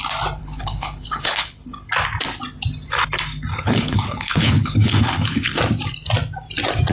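Close-up eating sounds: mouth smacking and chewing as spicy chicken knuckles and rice are eaten by hand, in a quick irregular run of clicks and smacks.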